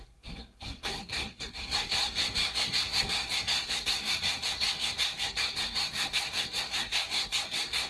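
Hacksaw cutting through 8 mm threaded rod clamped in a bench vise. A few uneven strokes start the cut, then the blade rasps back and forth on the metal in fast, even strokes.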